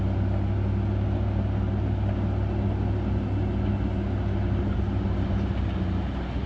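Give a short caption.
Heavy earthmoving machine's diesel engine working under load.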